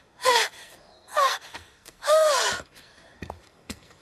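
A young woman's voice giving three short, breathy gasps of effort, each falling in pitch, as she strains to climb a steep rock slope. A few faint clicks follow near the end.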